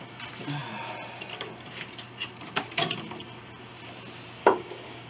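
Light wooden clicks, knocks and scrapes as thin wooden strips are handled and worked free on an old piano's soundboard. A cluster of sharper clicks comes about two and a half seconds in, and a single loud knock about four and a half seconds in.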